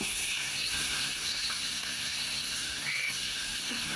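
Steady hiss of steam from a 5-inch gauge live-steam locomotive, with a few light clicks and a short high squeak about three seconds in.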